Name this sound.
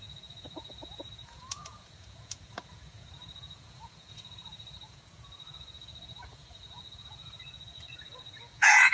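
rooster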